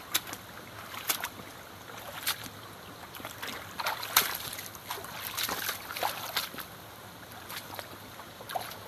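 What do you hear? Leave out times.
The North Face Back To Berkeley III hiking boots splashing step by step through a shallow stream, over the steady rush of the flowing water.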